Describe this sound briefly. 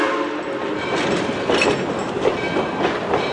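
Arcade & Attica No. 18, a 2-8-0 Consolidation steam locomotive, passing close by with its train.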